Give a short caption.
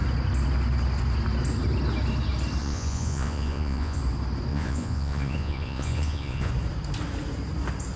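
Outdoor ambience by a wooded lakeshore: insects keep up a steady high-pitched drone over a low wind rumble on the microphone and the rustle of trees.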